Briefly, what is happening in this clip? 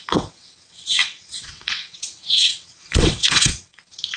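Shaving cream being worked on a microphone: quiet, irregular crackles and squishes in short clusters.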